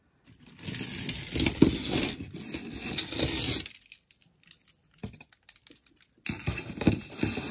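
Jewelry and hands scraping and sliding across a poster board, a crinkly rustling in two stretches: one starting about a second in and lasting about three seconds, another near the end.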